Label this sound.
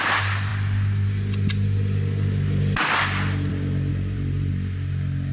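pistol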